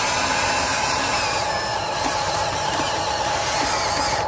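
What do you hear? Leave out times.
HuiNa 1593 RC excavator's electric motors and gearboxes whining steadily as it swings its upper body and works its boom.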